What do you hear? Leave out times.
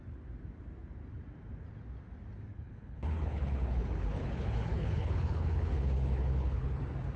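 City street traffic.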